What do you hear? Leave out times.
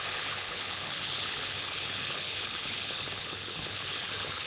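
Guinea fowl pieces frying skin-side down in hot olive oil, the skin searing to form a crust.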